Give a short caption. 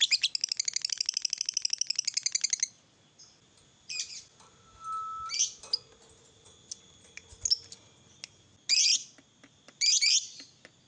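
A Fischer's lovebird calling.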